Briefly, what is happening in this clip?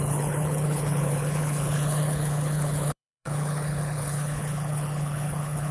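Thai Seng Yon rice combine harvester running steadily while harvesting, a constant loud mechanical drone with a held low hum and a thin high whine.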